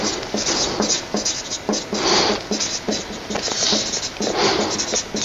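Marker pen writing on a whiteboard: faint, quick strokes of the felt tip against the board as letters are formed, with a few longer drawn strokes.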